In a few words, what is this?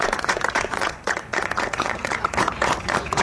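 applause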